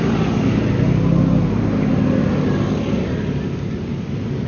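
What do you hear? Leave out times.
A motor vehicle running nearby on the road.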